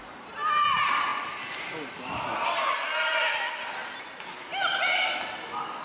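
Women footballers shouting and calling to each other on the pitch during open play, in short high-pitched calls; the loudest shout comes about a second in.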